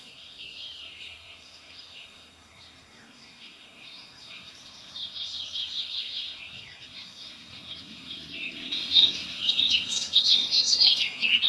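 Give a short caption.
Songbirds singing in an early-morning chorus.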